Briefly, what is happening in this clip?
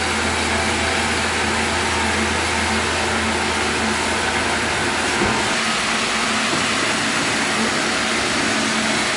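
Breakdown band saw and log carriage running, a loud steady whirring machine noise.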